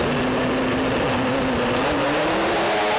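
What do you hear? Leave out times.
Drone's electric motors and propellers whirring, picked up by the camera on the drone itself, with air rushing over it. The motor pitch wavers.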